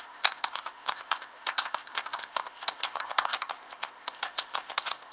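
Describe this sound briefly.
Typing on a computer keyboard: fast, irregular key clicks in runs with a few short pauses.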